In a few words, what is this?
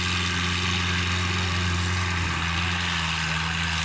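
crawler engine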